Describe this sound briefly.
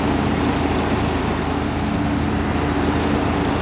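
Road traffic passing on a street, cars driving by one after another over a steady engine hum.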